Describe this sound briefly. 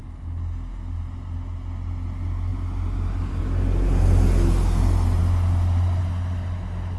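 Road traffic: a steady low rumble of passing cars.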